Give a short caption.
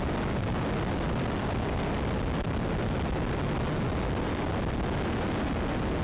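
Onboard audio from a NexStar RC plane in flight: loud, distorted wind rush on the microphone mixed with the buzz of the plane's motor.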